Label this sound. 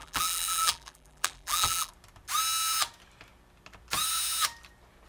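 electric screwdriver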